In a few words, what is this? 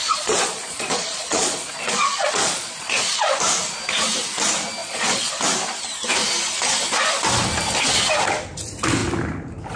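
plastic bottles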